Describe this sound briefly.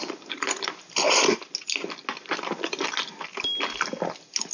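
Close-miked eating sounds of raw sea cucumber intestines and sashimi being chewed and bitten: a quick, irregular run of sharp smacks and crunches with brief wet noises between them.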